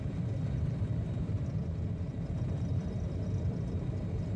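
Cockpit noise of a CRJ-200 on its takeoff roll: the twin rear-mounted turbofans at takeoff power, heard as a loud, steady deep rumble with faint steady high tones above it.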